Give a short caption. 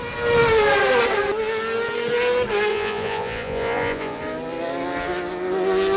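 Racing superbike engine at high revs.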